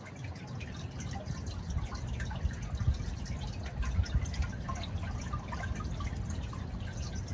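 Water dripping and splashing at a pond outlet in the rain: scattered small drips and splashes over a steady low rumble, swelling a little around the middle.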